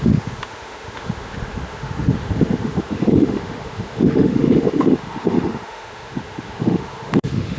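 Wind buffeting the microphone in irregular low rumbling gusts, with a sharp click near the end.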